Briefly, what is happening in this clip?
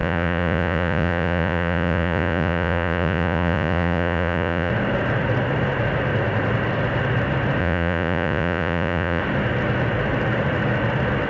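A 7-tonne-class liquid-propellant rocket engine, the Nuri launcher's third-stage engine, in a long steady burn on an altitude-simulation test stand. It makes a loud, even rushing noise with no change in level or pitch.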